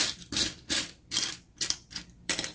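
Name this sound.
plastic bricks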